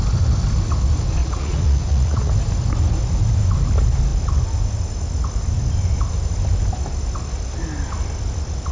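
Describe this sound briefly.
Forest ambience.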